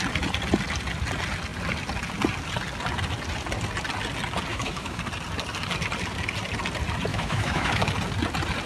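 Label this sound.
rain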